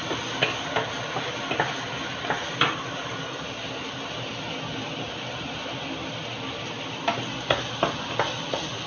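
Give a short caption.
Wooden spatula stirring food frying in a nonstick wok, over a steady sizzle.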